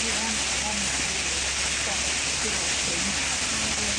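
Steady rushing water noise, with faint voices talking in the background.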